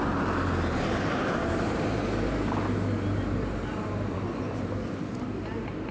SBG, Plaça Dr. Griera - Viernes
Los viernes son el dia del mercado municipal en Sant Bartomeu. Aunque apenas son dos los puestos que se han instalado esta semana en la pequeña Plaça del Dr Griera, que hace también las veces de centro del pueblo y un habitual lugar de paso y encuentro para los vecinos.
St Bartomeu del Grau, Spain